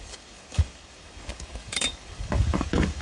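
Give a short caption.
Irregular sharp knocks and clatter from handling food and utensils.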